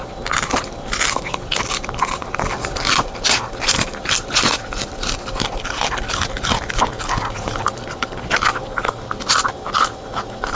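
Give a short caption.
Corgi crunching and gnawing on a calf neck bone held out by hand.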